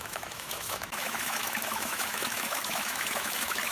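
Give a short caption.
Trout stream flowing, a steady rush of water.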